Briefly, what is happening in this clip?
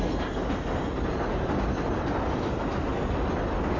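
R142 subway train running through an elevated station without stopping. Its wheels clatter over the rail joints, growing steadily louder as the cars come alongside and pass close by.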